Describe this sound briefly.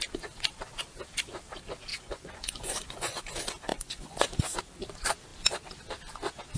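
Close-miked eating: a person biting and chewing a mouthful from a bowl of rice, shrimp and greens. Many short wet clicks and crunches come one after another.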